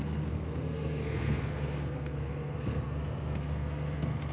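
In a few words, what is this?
car engine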